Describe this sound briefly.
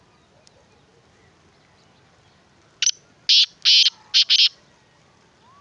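Black francolin calling.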